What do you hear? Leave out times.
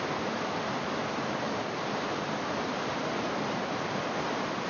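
Mountain creek rushing steadily over rocks.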